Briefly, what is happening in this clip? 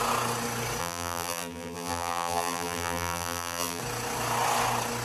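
Bench motor with a cloth buffing wheel running with a steady hum, as the edge of a Kydex holster is pressed against the spinning wheel.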